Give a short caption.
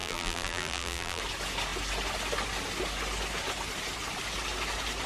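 Steady trickle of flowing water, like a small stream.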